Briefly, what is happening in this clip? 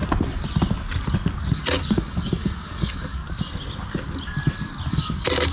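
Horse cantering on a sand arena: a steady run of dull, irregular hoofbeats.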